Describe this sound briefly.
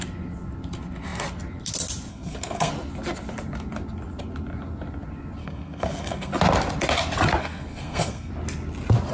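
Cardboard keyboard box being handled and opened: irregular clicks, taps and rustles of the flaps and packaging.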